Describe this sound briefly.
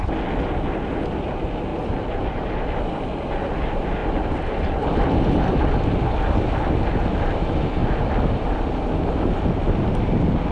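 Wind buffeting the microphone.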